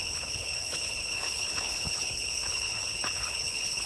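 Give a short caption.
Cicadas droning in one continuous high-pitched whine that grows a little louder, with scattered crunches of footsteps on dry leaf litter.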